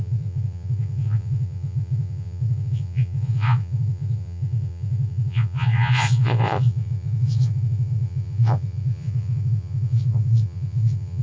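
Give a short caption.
Steady low hum at an even level throughout.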